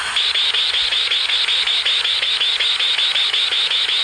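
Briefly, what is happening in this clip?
Static hiss from a small AM/FM radio wired to a satellite LNB as a homemade metal detector.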